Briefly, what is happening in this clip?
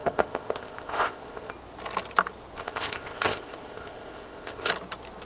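Light, irregular clicks and clatter of painting gear being handled, coming in several small clusters.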